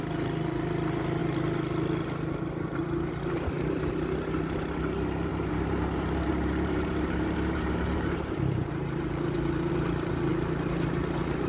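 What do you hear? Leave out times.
Vehicle engine running at a steady pace while travelling.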